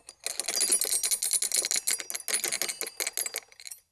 Sound effects > Other mechanisms, engines, machines
Woodshop Foley-065
rustle, strike